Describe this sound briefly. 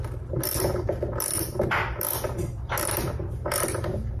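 Ratcheting screwdriver driving a screw through a curtain rod bracket into a wall anchor.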